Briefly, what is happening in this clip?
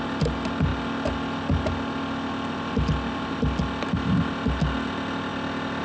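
ASUS X543UA laptop running with a steady hum made of several fixed tones, from its cooling fan and drive.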